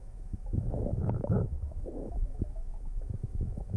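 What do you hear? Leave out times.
Muffled underwater rumbling and gurgling of churning water, with irregular surges as a hand fans sand on the seabed, recorded by a camera under water.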